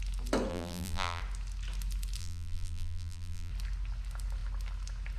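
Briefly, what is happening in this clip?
Golgappa puris deep-frying in hot oil: a steady crackling sizzle.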